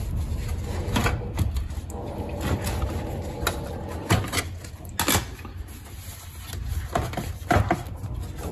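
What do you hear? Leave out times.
Irregular clicks, taps and rattles of the sheet-metal chassis and plastic parts of an HP dc7600 ultra-slim desktop being handled and pulled apart by gloved hands, with a low steady hum underneath.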